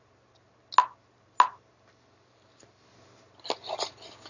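Two sharp clicks about half a second apart from a small plastic charger and cardboard box insert being handled, then faint taps and rustles as the packaging tray is moved near the end.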